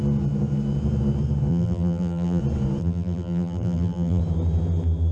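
Quadcopter's electric motors and propellers running steadily in flight, heard from a camera mounted on the drone, with a thin high whine that rises slightly about four seconds in.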